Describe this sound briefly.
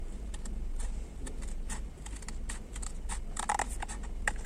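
Scissors cutting through a cardboard-backed plastic blister pack: an irregular run of small snips and crackles.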